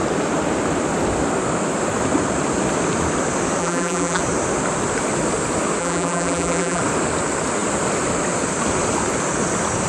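Steady rushing of a fast-flowing mountain river's current, an even wash of water noise with no break.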